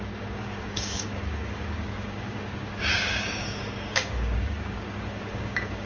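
A low steady hum with a woman's breathing close to the phone's microphone: a short hiss about half a second in, then a louder sharp breath out through the nose a little past halfway, followed by a single click.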